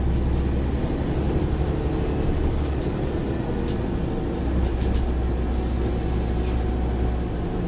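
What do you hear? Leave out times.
Scania OmniCity articulated bus heard from inside the saloon: the diesel engine runs steadily under way.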